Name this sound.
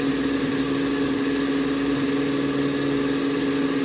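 blender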